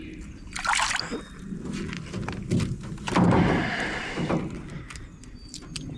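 Water splashing at the side of a jon boat as a freshly caught crappie is handled, then a loud hollow thunk against the boat with a short sloshing tail, followed by small clicks of fishing tackle being handled.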